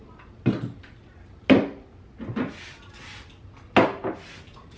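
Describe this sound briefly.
Dishes being hand-washed at a stainless steel kitchen sink: water splashing and sloshing in quick repeated bursts as a glass bottle is rinsed. There are a few sharp knocks of glass against the sink or other dishes.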